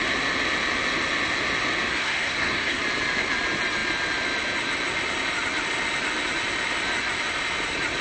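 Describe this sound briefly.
Radio-controlled truck running along a street, heard from its onboard camera.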